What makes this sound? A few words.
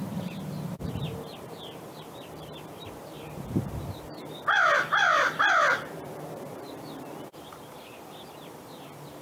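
crow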